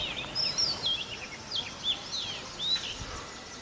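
Small birds singing: a string of quick chirps and short whistled notes that slide up and down, over a faint steady outdoor hiss.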